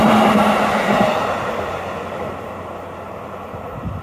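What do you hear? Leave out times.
EF64 electric locomotive hauling an E235 series train set rolling past on the rails.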